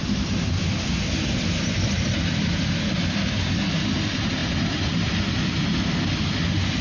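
Wind blowing over the microphone: a steady low, fluttering rumble with a faint hiss above it.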